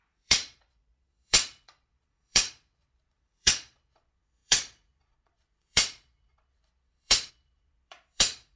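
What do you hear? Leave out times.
A hammer striking a hand-held cold chisel with a slightly curved edge, cutting lines into a sheet-metal skillet blank on an anvil.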